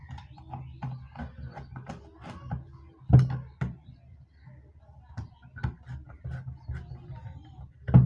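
Small clicks and scrapes of a screwdriver working the screws of a magneto's cast-metal housing as it is fitted back together, with a few louder knocks of metal on the tabletop, the loudest about three and a half seconds in and near the end.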